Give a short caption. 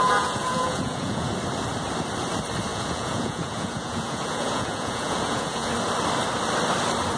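Rushing floodwater and heavy rain on a street, a loud steady wash of water.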